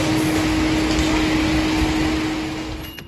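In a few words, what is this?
engine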